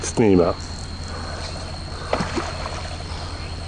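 A person's short call about half a second in, then quiet outdoor background with a faint, steady high tone and a faint brief sound about two and a half seconds in.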